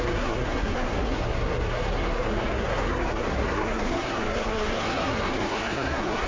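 Breaking surf and foamy wash rushing steadily, with a heavy low rumble of wind on the microphone.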